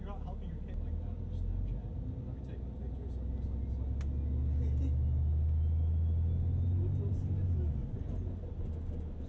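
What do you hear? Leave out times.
Cabin sound of a 2013 New Flyer XDE40 hybrid bus under way.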